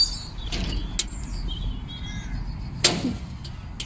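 Birds calling and chirping faintly in the background, with a few short sharp clicks as wire glazing clips are pushed into a metal greenhouse glazing bar; the sharpest click comes about three seconds in.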